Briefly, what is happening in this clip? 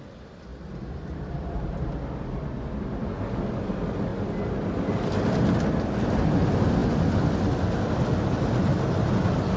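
Automatic gantry car wash heard from inside a kei van's cab.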